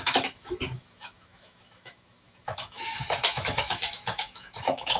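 Typing on a computer keyboard: a few keystrokes, a pause of about two seconds, then a quick run of keystrokes.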